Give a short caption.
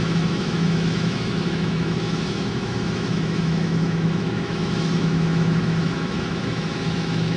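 John Deere combine cutting soybeans, its diesel engine and threshing machinery running steadily under load with a strong low hum.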